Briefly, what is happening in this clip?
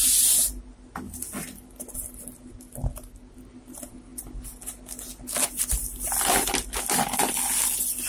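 Paper and cardboard rustling as a vinyl LP is handled and slid out of its paper inner sleeve.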